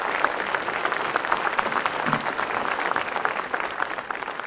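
Large audience applauding, many hands clapping at once.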